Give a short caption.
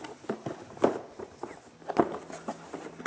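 Cardboard packaging of a router being handled and opened: irregular scrapes, taps and rustles as the inner box slides out of its printed outer sleeve.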